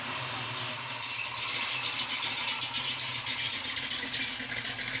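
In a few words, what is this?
truck engine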